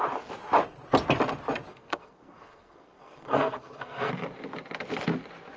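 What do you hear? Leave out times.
Large wooden kitchen cabinet being shifted, slid and tipped on a car trailer.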